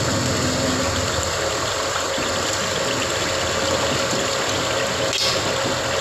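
Badusha dough rounds deep-frying in hot oil in a steel kadai: a faint, steady sizzle with light crackles. There is a sharp click about five seconds in.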